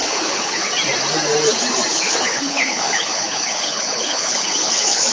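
Steady high-pitched insect chorus, swelling near the end, with short bird chirps several times.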